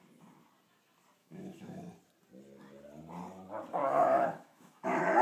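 Two Weimaraners play-growling as they wrestle: rough growls in several bouts with short gaps between them, getting louder toward the end. This is play, not a real fight.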